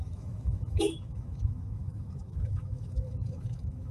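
Car driving slowly on a paved road, heard from inside the cabin: a steady low rumble of engine and tyres. A brief sharp sound stands out about a second in.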